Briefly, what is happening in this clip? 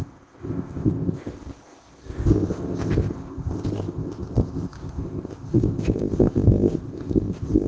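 Wind buffeting the microphone in gusts.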